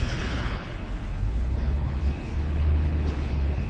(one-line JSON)
{"title": "Lipica, Sežana, Slovenia - Sežana quarry", "date": "2020-07-08 07:37:00", "description": "Quarry in Sežana. Microphones Lom Usi Pro.", "latitude": "45.68", "longitude": "13.89", "altitude": "404", "timezone": "Europe/Ljubljana"}